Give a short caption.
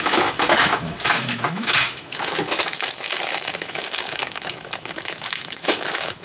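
Plastic packaging crinkling and rustling, with light clicks, as a silver cone head is picked out for a tube fly.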